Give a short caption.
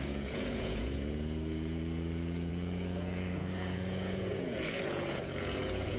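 Demolition-derby mini truck's engine, heard from inside its cab, revving up and down over and over.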